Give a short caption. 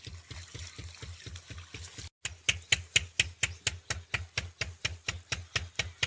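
An engine chugging steadily.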